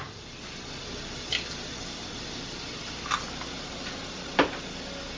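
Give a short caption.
Eggs being tapped and cracked against the rim of a plastic mixing bowl.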